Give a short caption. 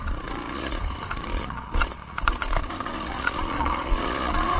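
Motocross dirt bike engine heard from a camera mounted on the bike, revving up and down repeatedly as it rides a bumpy dirt track.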